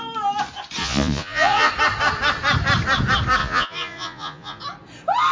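A woman laughing hard in rapid repeated bursts, a loud belly laugh.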